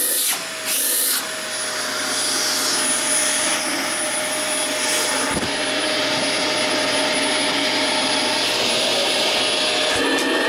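Dyson DC24 vacuum cleaner running with suction through its hose attachment: a steady motor rush with a high whine. Its pitch shifts about half a second in and again near the end.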